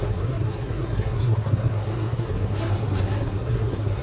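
A bus driving along the road, heard from inside the cabin: the engine and tyres make a steady low drone.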